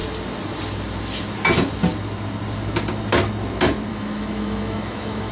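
Cutting board knocking against a kitchen sink as it is washed: four sharp knocks, two about one and a half seconds in and two more about three seconds in, over a steady low hum.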